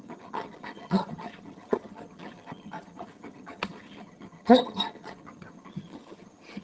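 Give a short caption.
Bernese mountain dog panting in short, uneven breaths.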